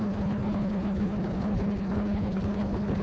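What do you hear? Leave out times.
Brushless motors and propellers of a 250-size FPV quadcopter, heard loud and close from its onboard camera: a steady drone with a strong low hum that shifts slightly in pitch as the throttle changes. The motors are old, which the pilot blames for the poor sound.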